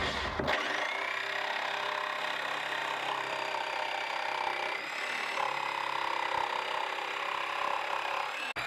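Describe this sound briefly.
Corded DeWalt jigsaw ripping lengthwise along a chalk line through a wooden board, running with a high motor whine that shifts a little in pitch. The saw cuts out briefly a few times and starts up again.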